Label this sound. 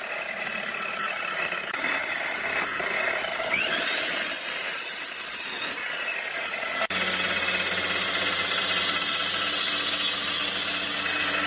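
miter saw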